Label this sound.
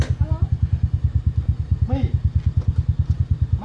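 motor scooter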